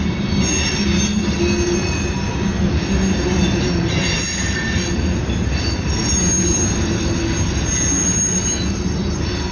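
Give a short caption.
Freight train of covered hopper cars rolling past at track side: steady rumble of wheels on rail with high-pitched wheel squeals coming and going throughout.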